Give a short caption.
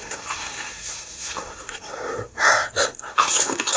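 Close-miked eating sounds: chewing and crunching a mouthful of rice, fish curry and raw cucumber, a dense run of irregular crisp clicks with louder clusters now and then.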